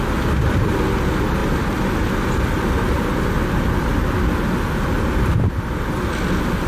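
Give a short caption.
Steady low rumbling background noise with no distinct sound events standing out.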